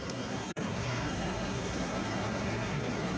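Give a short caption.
Roadside traffic noise: vehicle engines running and passing, with indistinct voices.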